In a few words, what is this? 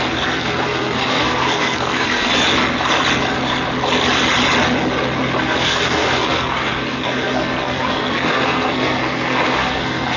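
wood chipper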